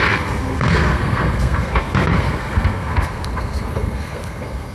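Aerial fireworks shells bursting: a sharp bang about a second in, a quick cluster of three around two seconds, and another near the end, with fainter pops between.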